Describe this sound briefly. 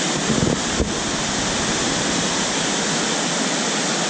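Small waterfall rushing steadily over rocks.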